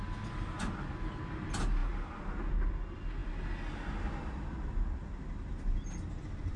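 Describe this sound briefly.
Tram running and rumbling, with scattered sharp clicks and knocks.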